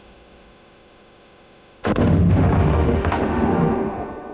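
M72 66 mm light anti-tank rocket launcher fired from the shoulder: one sudden loud blast about one and a half seconds in, its rumble dying away over about two seconds.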